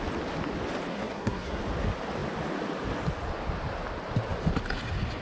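Wind buffeting the microphone over a steady rushing hiss, with a few faint knocks near the end.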